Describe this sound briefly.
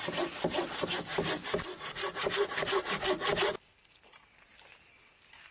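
Hand pruning saw cutting through a fallen log in quick, steady back-and-forth strokes.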